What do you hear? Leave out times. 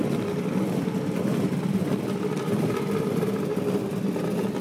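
Rally car engines running at idle in a paddock, a Mitsubishi Lancer Evolution and a Subaru Impreza among them.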